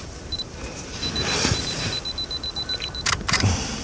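Camera self-timer beeping faintly: one short beep, then a rapid run of beeps for about two seconds, followed by the shutter firing with two quick clicks.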